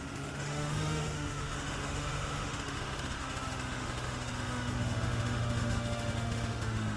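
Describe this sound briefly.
Vintage Polaris two-stroke snowmobile engine revving up and dropping back in repeated bursts as the sled is worked out of a snow-filled ditch.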